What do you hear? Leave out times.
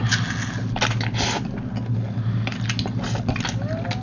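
Close-miked eating: instant ramen noodles slurped from a cup with chopsticks, in a series of short slurps and chewing noises, over a steady low hum.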